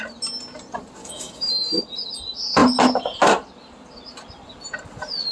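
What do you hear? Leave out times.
Small birds chirping, with a few high falling whistles.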